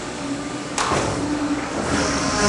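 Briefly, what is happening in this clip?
A tannery fleshing machine, whose knife cylinder spins at 2000 rpm, shaves the flesh layer off a raw hide.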